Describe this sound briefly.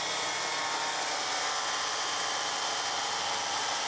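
Rockwell 7-1/4-inch circular saw cutting through plywood, the motor running steadily with a high whine over the noise of the blade in the wood.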